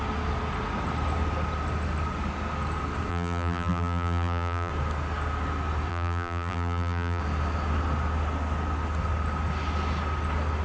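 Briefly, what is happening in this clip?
Distant diesel shunting locomotive of class 362 (a former Bundesbahn V60) running slowly. It gives a steady low rumble with a thin, steady high tone above it.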